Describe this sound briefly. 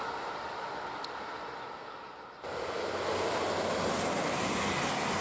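Passenger trains passing on an electrified main line.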